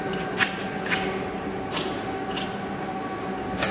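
Steady machine hum holding a few level tones, broken by about five sharp clicks or knocks at uneven intervals.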